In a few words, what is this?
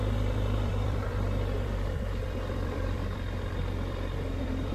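motorcycle engine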